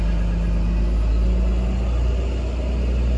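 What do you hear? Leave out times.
City bus engine running as the bus pulls away.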